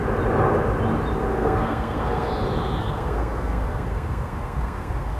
The road beside the old abandoned ice factory is now part of a cycle route, so people on bikes, rollerblades and scooters pass by heard against the constant background of traffic that dominates the area. There is a distant chaffinch singing. A plane and electric-car co-incide towards the end of the recording, the aircraft totally drowning out the sound of the car.
Praha, Česko, 14 June 2022